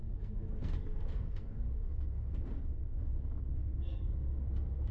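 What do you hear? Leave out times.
A motor vehicle engine running with a steady low rumble, overlaid with frequent small clicks and creaking rattles.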